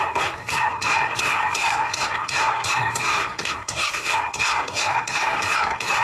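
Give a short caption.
Raw peanuts being stirred continuously in a dry frying pan with a wooden utensil, the nuts rattling and scraping against the pan.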